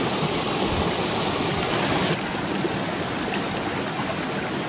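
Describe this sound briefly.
Steady rushing of a flowing stream.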